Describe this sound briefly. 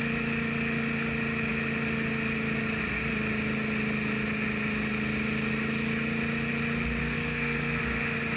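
Yamaha R1 motorcycle's inline-four engine running at a steady, even pitch as the bike cruises.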